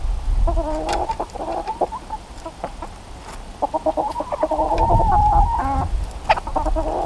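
Hens clucking and calling close to the microphone in three spells, the middle one a longer drawn-out call from about three and a half to six seconds in.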